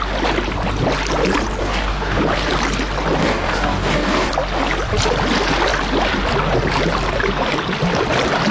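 Kayak paddle dipping and pulling through the water with each stroke, and water splashing and rushing along the hull of the moving kayak.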